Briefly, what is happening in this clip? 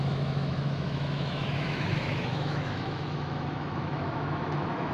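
A motor vehicle passing on the road.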